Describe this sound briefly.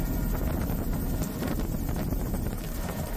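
Helicopter cabin noise.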